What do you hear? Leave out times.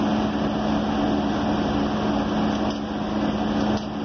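Caterpillar motor grader's diesel engine running steadily, heard from inside the cab.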